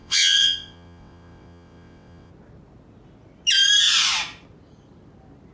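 Alexandrine parakeet giving two loud squawks about three seconds apart. The first is short; the second is longer and harsher and falls in pitch as it ends.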